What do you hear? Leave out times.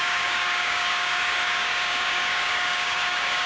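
HobbyZone Super Cub RC plane's electric motor and propeller whining steadily, picked up by the onboard camera together with a strong rush of airflow.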